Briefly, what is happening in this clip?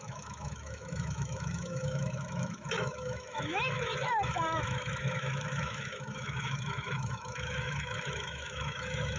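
Diesel engines of a Massey Ferguson 385 tractor and a Doosan wheeled excavator running steadily while the excavator digs and loads sand.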